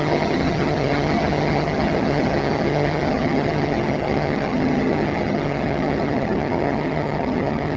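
Rodalies electric commuter train pulling out along an underground platform: a loud, steady rumble of wheels on rail with a steady motor hum. It cuts off suddenly near the end.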